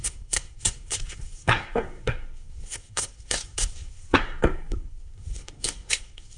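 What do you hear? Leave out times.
A large tarot deck shuffled by hand: a quick run of crisp card clicks and flicks, coming in several runs with short pauses between.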